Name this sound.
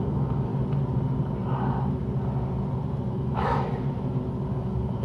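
room hum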